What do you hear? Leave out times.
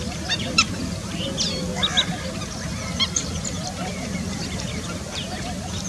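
Waterbirds calling at a lake.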